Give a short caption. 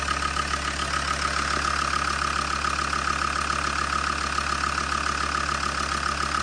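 Land Rover Defender Td5 five-cylinder turbo-diesel idling steadily with an even diesel clatter. This is the engine running again just after its first start following a head rebuild with a new camshaft and injectors.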